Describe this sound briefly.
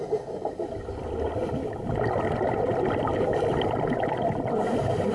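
Scuba diver's regulator breathing, heard underwater.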